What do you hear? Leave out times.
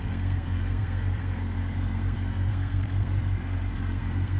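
Suzuki GSX-R1000 K1's inline-four engine idling steadily in neutral.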